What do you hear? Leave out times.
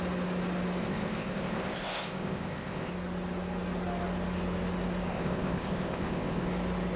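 Virginia Railway Express commuter train close by, with a steady low engine drone throughout.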